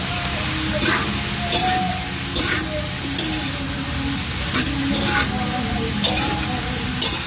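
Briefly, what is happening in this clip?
Diced pork offal sizzling in hot oil in a wok, with a spatula scraping and knocking against the pan in irregular strokes as it is stir-fried.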